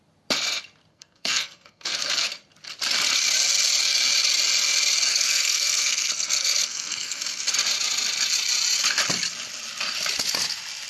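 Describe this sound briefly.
Battery-powered toy train motors whirring with a rattle of small gears and clicks as the trains run on plastic track.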